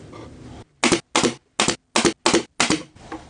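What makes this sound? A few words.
nail gun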